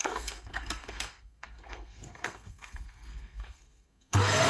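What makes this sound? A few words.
vacuum cleaner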